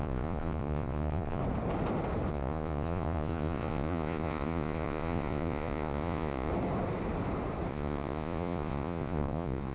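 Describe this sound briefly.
Sea swell surging and washing over a rock ledge, with wind buffeting the microphone.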